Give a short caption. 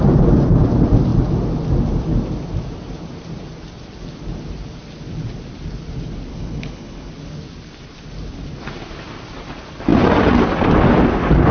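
Thunderstorm.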